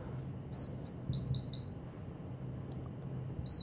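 A marker squeaking on a glass lightboard as writing goes on. There is a quick run of about five short squeaks about a second in, then one more near the end.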